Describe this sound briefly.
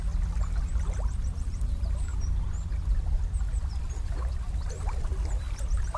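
Small river flowing past a reed bank, its water trickling and gurgling steadily, with small birds chirping high in the background.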